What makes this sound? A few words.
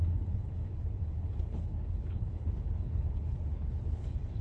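dump truck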